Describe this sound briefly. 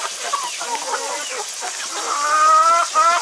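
A flock of chickens clucking, many short overlapping calls.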